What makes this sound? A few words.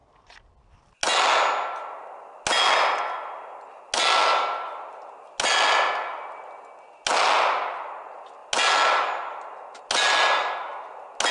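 pistol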